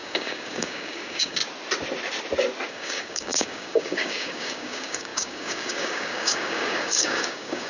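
Scattered light clicks and knocks of movement in a small room, with two sharper clicks close together a little under three and a half seconds in.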